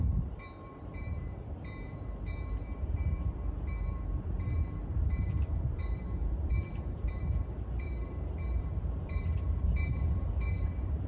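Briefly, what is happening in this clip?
Commuter train approaching with its cab car leading.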